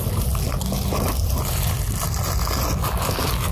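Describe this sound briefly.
Dry grass and dead leaves crackling and rustling as they are pushed aside and trodden through, in many small irregular crackles.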